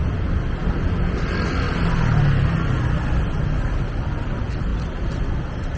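City street traffic: a steady rumble of passing vehicles, with one vehicle passing close about two seconds in.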